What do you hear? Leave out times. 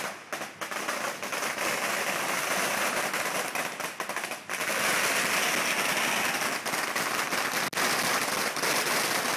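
A long string of firecrackers going off in a rapid, unbroken crackle of bangs.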